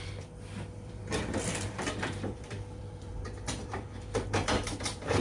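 Plastic freezer drawer pulled open and a metal pot lifted out of it: scraping and rattling, scattered clicks, and a loud knock near the end. A faint steady hum runs underneath.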